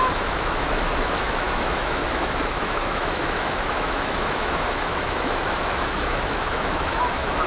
Powers Island Hiking Trail, Sandy Springs, GA, USA - Rushing River
Another recording along Powers Island Trail. This time the recorder is a little closer to the water. There's a bit of traffic in the background, but it's mostly covered by the sound of the water. There are geese calling in parts of the recording. The sounds were captured by clipping the mics to a tree.
[Tascam DR-100mkiii & Clippy EM-272 omni mics]